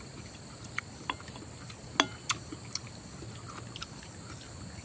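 Eating sounds: a handful of short, sharp wet clicks and smacks, the loudest a little over two seconds in, over a steady high drone of insects.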